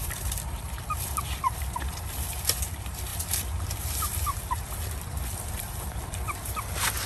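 Short squeaky animal calls in groups of three or four, each a quick falling note, over a steady low rumble.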